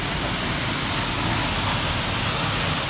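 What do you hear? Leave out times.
Steady rushing of a large waterfall, Mooney Falls, pouring into the pool below, an even hiss with no break.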